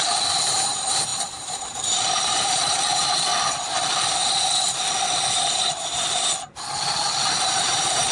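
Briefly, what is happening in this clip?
A turning tool scraping into wood spinning on a large wood lathe: a steady rasping cut with ringing tones over it, breaking off briefly a few times.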